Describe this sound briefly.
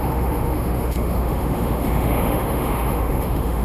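Steady engine and road rumble of a vehicle cruising on a highway, heard from inside the cab through a dashcam microphone.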